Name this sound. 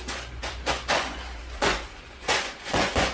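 handling noise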